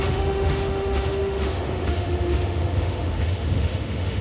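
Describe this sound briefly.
Container flat wagons of a freight train rolling past, wheels clicking over rail joints in a regular rhythm over a low rumble.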